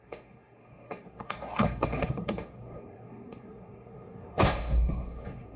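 An FX Impact MK II PCP air rifle fires once, nearly four and a half seconds in: a single sharp crack that dies away over about a second. Before it comes a run of irregular clicks and knocks.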